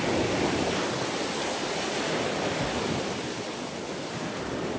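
Heavy sea surf breaking and washing over rocks, a steady rushing wash of waves that begins to fade out near the end.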